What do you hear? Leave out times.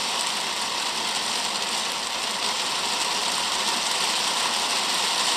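Steady rain falling on a wet timber deck, an even hiss of drops.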